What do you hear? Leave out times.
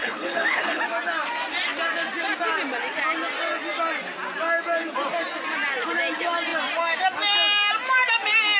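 Women's voices amplified through handheld megaphones, talking over the chatter of a crowd.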